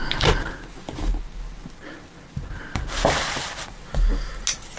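A sheet of paper being slid across a tabletop by hand, a brief rustling scrape about three seconds in, with a light tap or click shortly before and after.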